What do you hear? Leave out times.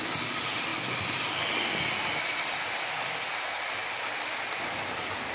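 Model train, a BR 03.10 streamlined steam locomotive with coaches, running over the layout's track: a steady rolling rumble and hiss that swells as it passes close.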